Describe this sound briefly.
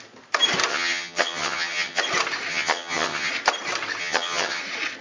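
Lawn mower engine being turned over by hand to check for spark, the bared spark plug wire held just off the plug.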